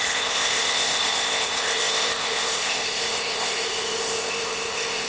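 A steady motor hum with an even hiss, holding one pitch throughout with no strokes or knocks.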